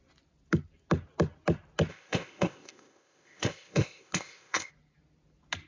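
Wooden baton knocking down repeatedly to split a block of firewood, about fourteen sharp wooden knocks in three quick runs with short pauses between.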